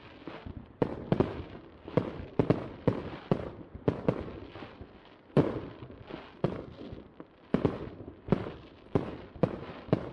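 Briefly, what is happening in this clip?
Aerial fireworks bursting in rapid succession.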